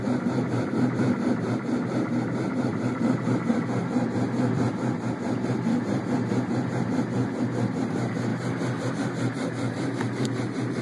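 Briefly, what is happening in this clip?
Stepper motors of a homebuilt mUVe 3D printer driving its X and Y axes on a first motion test: a steady mechanical hum.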